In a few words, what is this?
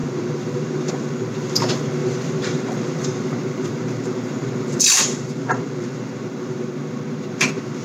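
hum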